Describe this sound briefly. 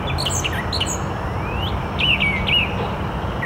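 Dawn chorus of several songbirds: short, sharp chirps and whistles from different birds, coming thick and overlapping throughout, over a steady low rumble of background noise.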